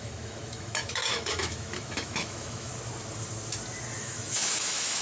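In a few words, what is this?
pressure cooker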